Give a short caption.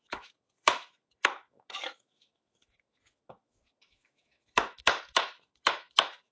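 Large kitchen knife chopping pumpkin on a cutting board in quick runs of strokes with short pauses.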